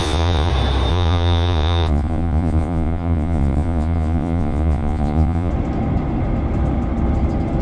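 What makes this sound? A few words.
vehicle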